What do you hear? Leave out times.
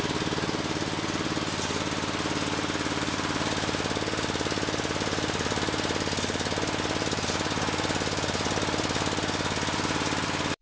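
Cold start of a 13 hp Chinese Honda-clone single-cylinder engine on choke: a few short cranking attempts.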